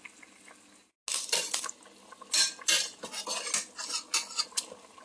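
Metal ladle clinking and scraping against a stainless steel pot as chicken drumsticks are stirred and turned over. A run of sharp clanks starts about a second in, the loudest just past the middle.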